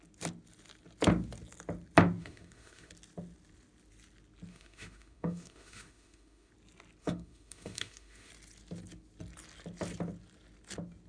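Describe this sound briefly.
Hands stretching, squeezing and pressing glossy slime: irregular sticky crackles and pops as trapped air bursts.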